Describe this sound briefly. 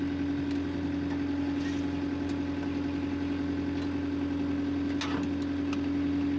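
An engine idling steadily, with a constant hum and low rumble.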